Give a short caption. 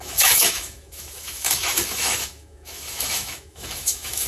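White packing wrap rustling in several short bursts as it is pulled off a new electric guitar.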